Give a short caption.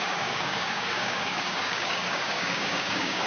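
Steady rushing and splashing of water falling from a small artificial rock waterfall into a pool.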